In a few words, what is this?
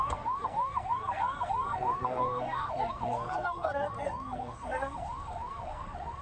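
siren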